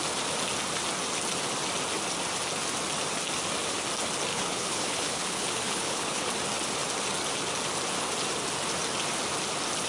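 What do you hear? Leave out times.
A steady, even rain-like hiss that never changes in level, with no separate strokes or knocks standing out.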